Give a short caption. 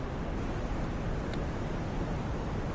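Steady, loud rushing noise of fast-flowing water, even and unbroken, with a few faint clicks.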